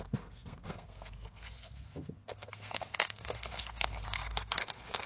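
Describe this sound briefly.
A cardboard watch box being opened, its lid sliding off with light scrapes and taps.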